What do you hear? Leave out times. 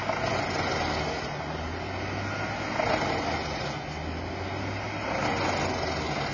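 Large trailer-mounted wood chipper running under load with a tractor log crane working beside it.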